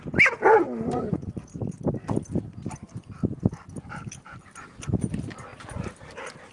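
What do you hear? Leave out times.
A dog barking in short bursts at intervals, with quieter stretches between.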